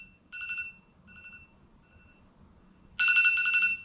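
A trilling, telephone-like ring on two pitches, followed by weaker repeats of the same tone fading out about every 0.8 s, then a second full ring about three seconds in.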